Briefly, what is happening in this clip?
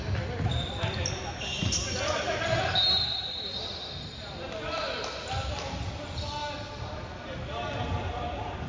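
Basketball game play on an indoor hardwood court: the ball bouncing repeatedly and short high squeaks of sneakers, echoing in a large gym.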